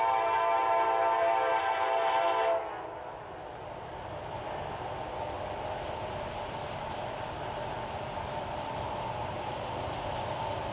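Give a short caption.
Diesel freight locomotive horn sounding a multi-note chord.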